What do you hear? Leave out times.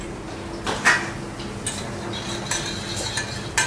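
A metal spoon clinking and scraping against a small stainless steel saucepan while stirring a sauce, with a few sharp irregular knocks over a steady low kitchen hum.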